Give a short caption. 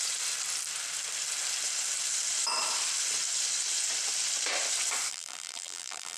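Thick masala paste sizzling in a kadai on the stove.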